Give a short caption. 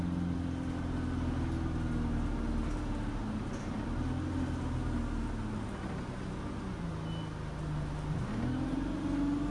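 Alexander Dennis Enviro200 single-deck bus heard from inside the saloon.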